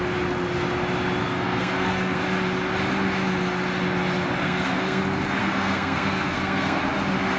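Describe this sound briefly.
Heavy diesel farm machinery at work on silage: forage harvester and tractor engines running steadily under load, a loud drone with a pitched whine that wavers slightly.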